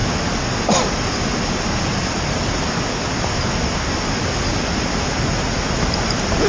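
One short cough about half a second in, over a steady low outdoor hiss.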